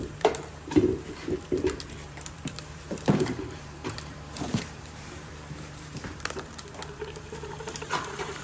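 Liquid nitrogen boiling around a steel wheel-bearing cup race, giving irregular crackling pops and ticks as the cold liquid boils off the metal. Near the end more liquid nitrogen is poured in from a dewar with a hiss.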